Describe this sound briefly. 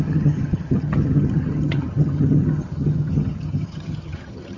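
Wind buffeting the microphone on a moving bicycle, a low rumble that rises and falls in gusts, over the faint sound of the bike riding along a concrete road.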